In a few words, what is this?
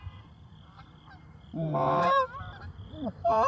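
goose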